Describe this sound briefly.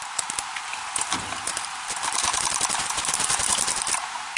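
Hand ratchet clicking in quick runs as a zinc anode bolt is undone on a stern drive.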